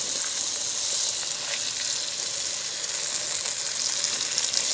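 Ribeye steak sizzling steadily in butter and a little oil in a frying pan over a small gas stove.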